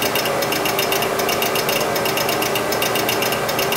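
A fast, even ticking, several ticks a second, over a steady low hum, as of a small machine running.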